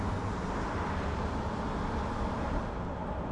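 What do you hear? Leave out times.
A car driving, with a steady rumble of road, tyre and engine noise that holds at a constant level.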